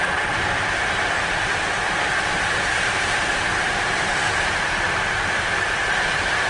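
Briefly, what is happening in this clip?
A PKP passenger train running along the line, heard from inside the carriage: a steady rumble and hiss with a constant high whine.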